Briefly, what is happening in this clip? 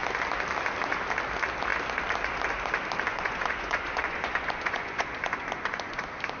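Small audience applauding.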